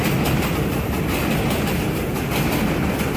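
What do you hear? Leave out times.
New York City subway train on an elevated line. First a steady low hum while it stands.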